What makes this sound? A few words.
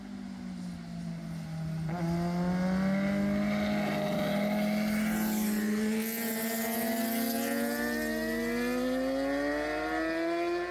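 motorcycle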